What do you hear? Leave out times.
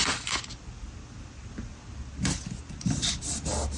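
Paper sticker sheets being handled.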